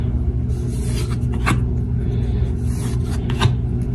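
Baseball trading cards being handled and flipped through: soft sliding scrapes and small clicks of card against card, a few at a time, over a faint low hum.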